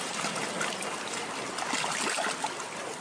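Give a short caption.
Small waves breaking and washing in over a beach shore.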